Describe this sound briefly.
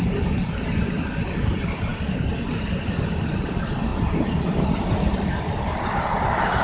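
Kansas City Southern de México freight train's covered hopper cars rolling past: a steady, loud rumble of steel wheels on rail.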